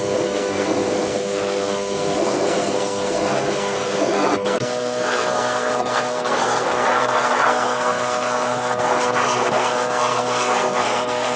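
Gravity-feed spray gun hissing steadily as it sprays wood finish onto a wooden lamp, the sound changing abruptly twice.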